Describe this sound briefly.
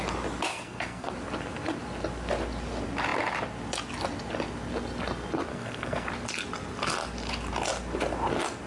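Close-miked eating of crunchy fried fast food: repeated crisp bites and crunches with chewing, many short crackly crunches in quick irregular succession.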